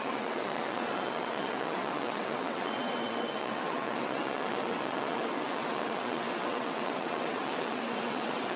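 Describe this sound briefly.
N700-series shinkansen pulling out of the platform, its cars rushing past with a loud steady rumble and faint motor whine.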